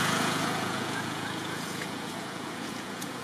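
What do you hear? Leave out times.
Road traffic passing.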